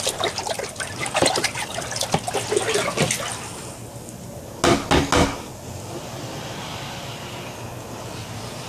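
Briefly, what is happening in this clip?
Nutrient solution being stirred with a stick in a plastic tote.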